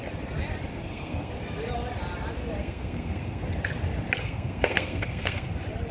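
Inline skate wheels rolling over stone paving tiles with a low rumble, with a few sharp clacks of the skates on the ground about three and a half to four and a half seconds in. Faint voices in the background.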